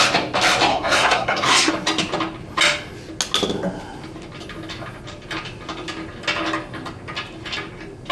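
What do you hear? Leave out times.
Light metallic clicks and clinks of a socket wrench and open-end wrench working the nuts and bolts on a chipper shredder's steel housing. They come in several short bursts.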